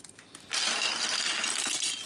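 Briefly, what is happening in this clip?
Small 3D-printed plastic puzzle pieces clattering and rattling as handfuls are swept across a cutting mat and thrown into a waste bin.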